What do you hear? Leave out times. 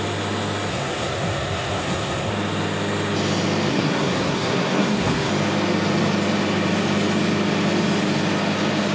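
Wood-Mizer LT70 Super Wide bandsaw mill running steadily, its engine and band blade sawing through a sassafras cant.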